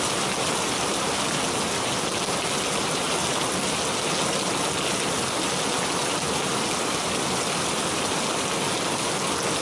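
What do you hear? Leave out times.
Rain falling steadily, an even hiss that holds at one level throughout.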